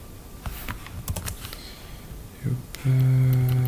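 A few scattered computer keyboard keystrokes clicking. About three seconds in, a steady low hum starts, holds one pitch and is louder than the keystrokes.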